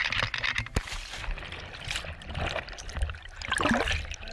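A person plunging into the sea from rocks: a sharp splash about a second in, then churning water and bubbling heard with the camera under the surface.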